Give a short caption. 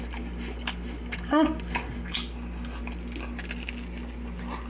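A man chewing a bite of pizza close to the microphone, with faint wet mouth clicks, over a steady low hum.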